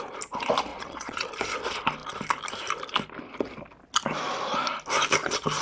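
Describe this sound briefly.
Close-miked eating sounds: wet chewing of ramyeon noodles and toppings.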